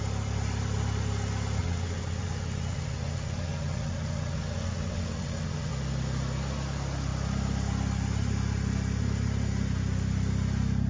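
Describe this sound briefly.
Tuned Mitsubishi Lancer Evolution VIII's turbocharged 4G63 four-cylinder, fitted with Tomei camshafts and an aftermarket muffler, idling steadily.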